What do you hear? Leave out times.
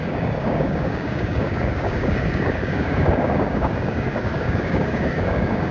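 ATV engine running steadily while riding over sand dunes, with wind noise on the microphone.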